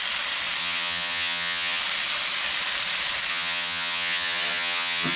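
Small pieces of eye of round steak sizzling in olive oil in a copper frying pan on a butane camp stove: a steady, even frying hiss.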